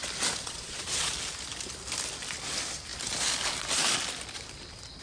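Irregular rustling and crunching of dry leaf litter and undergrowth, in uneven bursts, quieter near the end.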